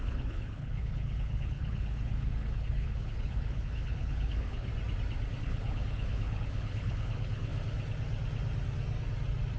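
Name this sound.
truck engine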